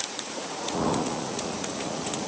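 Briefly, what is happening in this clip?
Heavy thunderstorm rain falling steadily, with many close drop ticks.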